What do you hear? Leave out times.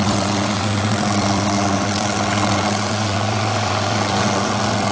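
Rayco RG45X stump grinder's 44 hp Kubota diesel engine running steadily while its cutter wheel grinds into a stump.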